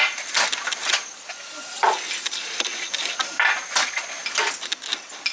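Wooden handloom being worked: sharp knocks of the beater packing the weft into the cotton cloth, coming in pairs twice, with lighter clicks and rattles of the loom's wooden parts between.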